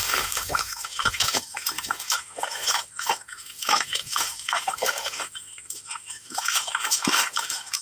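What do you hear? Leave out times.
Wet mud and shallow muddy water stirred by hands and feet.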